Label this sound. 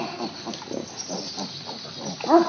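piglet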